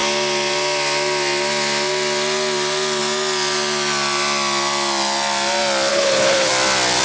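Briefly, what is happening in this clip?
Pro stock 4WD pulling truck's engine held at high revs under full load as it drags a weight-transfer sled.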